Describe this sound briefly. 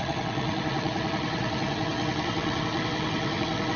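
Kubota DC-70 combine harvester's diesel engine running steadily while it empties rice grain through its unloading auger.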